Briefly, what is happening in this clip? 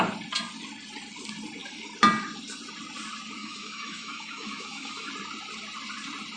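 Chicken pieces sizzling and bubbling in sauce in a stone-coated pot, a steady sizzle throughout. A wooden spoon stirs and knocks against the pot several times.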